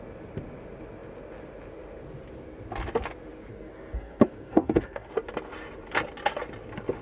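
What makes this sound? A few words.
foil wrapper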